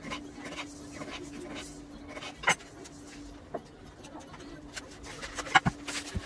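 Light kitchen handling sounds: a knife cutting a tomato on a wooden cutting board, a few scattered knocks and taps as the knife and slices are set down, and a short rustle near the end as a head of romaine lettuce is handled. A faint steady hum runs underneath.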